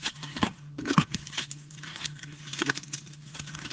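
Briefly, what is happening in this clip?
Black nitrile gloves being pulled on: irregular crinkling, rustling and snapping of the thin rubber.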